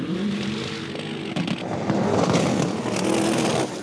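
A drag-racing dune buggy's engine at full throttle, launching and accelerating hard down a sand track, its pitch climbing as it revs up through the run. The engine sound drops off suddenly near the end.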